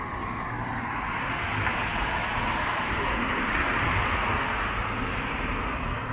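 A vehicle passing by: a rushing noise that builds to a peak about halfway through and fades away near the end, over a constant low rumble of city traffic.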